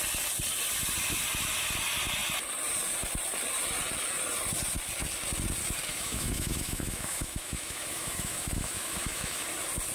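Pui mituli (Malabar spinach seed spikes and stems) sizzling in hot oil with nigella seeds in a metal kadai, just after being tipped in, while a metal spatula scrapes and stirs them against the pan in quick irregular strokes. The sizzle eases a little about three seconds in.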